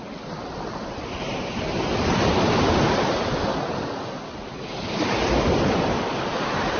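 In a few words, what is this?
ocean waves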